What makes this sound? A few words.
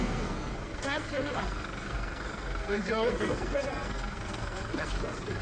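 vehicle engine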